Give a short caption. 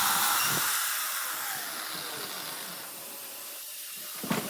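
Corded electric chainsaw cutting through a dry tree stump: a steady hissing whine of the chain through the wood, whose pitch wavers as the cut loads it. It breaks off and starts again abruptly a couple of times.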